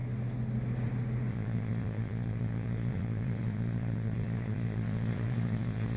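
Fishing boat's engine running steadily under way, a constant low hum with a faint wash of water and wind.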